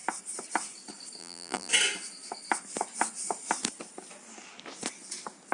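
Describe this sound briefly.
Rolling pin rolling out flatbread dough on a steel plate: an irregular run of light clicks and taps, with a few short brushing swishes.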